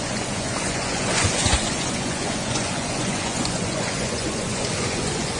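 Stream water running and rushing over rocks below a small waterfall, a steady noise with a brief louder swell about a second in.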